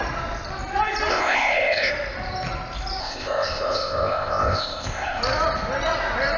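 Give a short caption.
Basketball bouncing on a hardwood gym floor, with indistinct voices of players and spectators echoing in the large hall.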